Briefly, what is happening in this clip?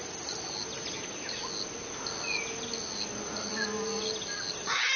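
Blue-throated macaw calls.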